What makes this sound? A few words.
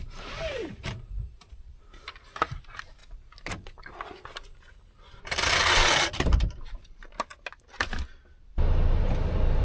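truck engine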